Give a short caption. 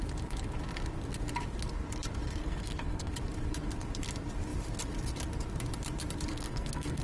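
Snap-off utility knife scoring and cutting a plastic blister pack on its cardboard backing card, with the packaging handled and crinkled, played fast-forward: a dense, irregular run of quick clicks and crackles.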